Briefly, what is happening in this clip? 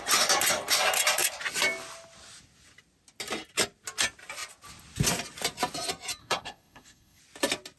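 Thin stainless steel panels of a flat-pack Pomoly camp oven clinking, tapping and knocking together as they are slotted into a box, in irregular light strikes with a couple of longer scraping stretches.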